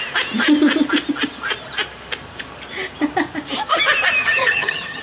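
A woman laughing in quick, choppy bursts, once at the start and again about four seconds in.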